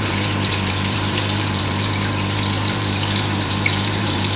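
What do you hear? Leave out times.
Reef aquarium pumps and circulating water.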